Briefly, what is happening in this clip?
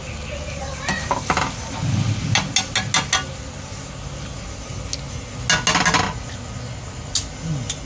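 Fermented snakehead fish pieces frying in bubbling oil in a small metal wok, a steady sizzle.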